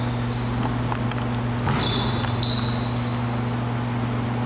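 Several short squeaks of sneakers on a hardwood gym floor, a few tenths of a second each, over a steady low hum.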